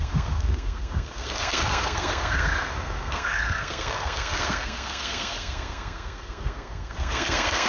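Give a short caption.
Small waves washing on a pebble shore, with wind rumbling on the microphone.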